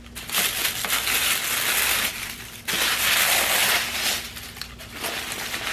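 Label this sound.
packaging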